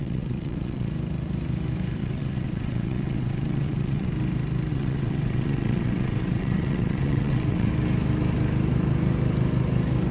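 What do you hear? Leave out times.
Simplicity Coronet rear-engine riding mower's engine running steadily while it mows.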